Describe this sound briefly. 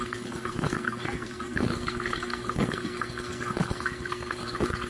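Dishwasher wash pump running and its spray jets hissing against the inside of the tub.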